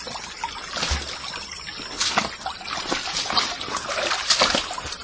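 Footsteps splashing and sloshing through a shallow stream, an irregular run of steps over the steady trickle of the water.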